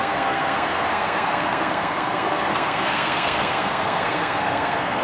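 Jet airliner engines running steadily while taxiing: an even rushing noise with a faint high whine over it.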